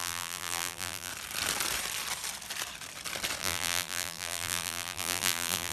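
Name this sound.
plastic bag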